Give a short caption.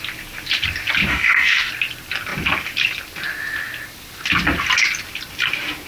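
Water splashing and sloshing in a small tub in a kitchen sink as a Silkie chicken is washed by hand, in irregular bursts.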